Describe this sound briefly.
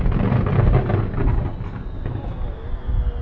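Fireworks barrage.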